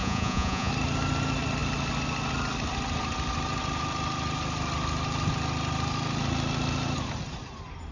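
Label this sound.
car engine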